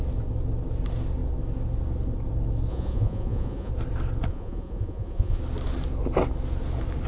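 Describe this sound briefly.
Steady low hum inside a car cabin, with a few short clicks and scrapes of a spoon against a paper cup and quiet chewing.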